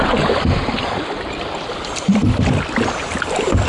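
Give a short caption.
A small boat moving on a river.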